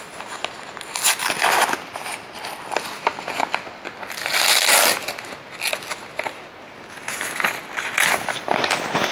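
Paper envelope being handled and torn open by hand: scattered rustling and crinkling, with the loudest tearing rip about four and a half seconds in and another sharp one near the end.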